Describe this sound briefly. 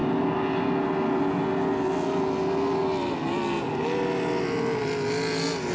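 Several racing powerboats running flat out, their engines a loud, steady drone.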